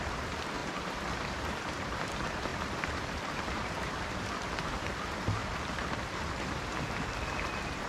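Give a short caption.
Steady rain falling on dense tropical foliage: an even patter with scattered individual drop clicks.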